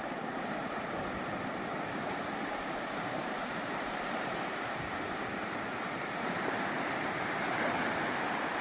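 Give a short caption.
Sea waves washing onto a sandy beach.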